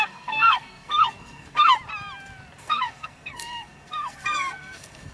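Gulls calling overhead: a run of short, bending, wailing cries, about one or two a second, loudest in the first two seconds and softer after. The sound cuts off suddenly near the end.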